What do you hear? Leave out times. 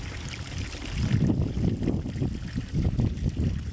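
Concrete frog fountain's four water jets splashing and trickling steadily into the stone basin.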